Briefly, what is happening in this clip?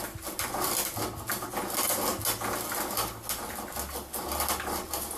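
Hand-cranked Millers Falls No. 12 breast drill boring a No. 22 (1-3/8-inch) auger bit through pine: a continuous grinding of gears and cutting wood with a low rhythmic rumble and many sharp clicks and snaps.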